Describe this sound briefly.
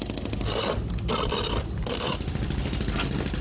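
Hand-held jackhammer hammering concrete pile heads in a fast, steady rattle of strokes, with a few brief stops.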